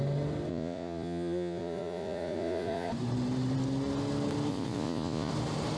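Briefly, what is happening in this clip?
Porsche 911 GT3 RS's naturally aspirated flat-six accelerating hard, its pitch climbing again and again up through the gears.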